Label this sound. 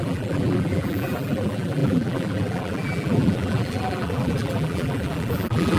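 motor scooter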